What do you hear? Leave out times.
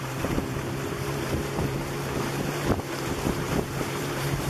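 A small river boat's outboard motor runs at a steady low speed.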